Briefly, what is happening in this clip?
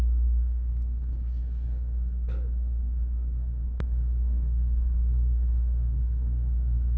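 Steady low rumble of a Shinkansen bullet train running at speed, heard from inside the passenger car, with light rustling of magazine pages early in the stretch.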